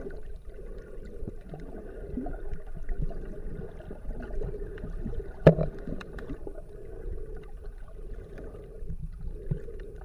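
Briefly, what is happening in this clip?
Underwater sound picked up by a camera in its waterproof housing: muffled water noise with a low wavering hum that keeps dropping out and coming back, and scattered clicks.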